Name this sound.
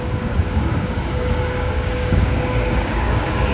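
train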